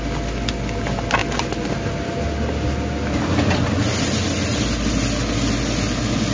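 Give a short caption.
Steady kitchen hum with a few sharp clinks.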